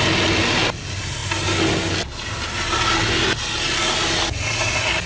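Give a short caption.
A paintbrush sweeping dry crumbled crust and grit across a wooden tabletop: a scratchy rustle of bristles and debris scraping over the wood, in several separate strokes.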